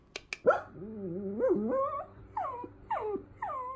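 Whining, whimpering vocal sounds: a wavering, rising whine, then several short cries that slide down in pitch.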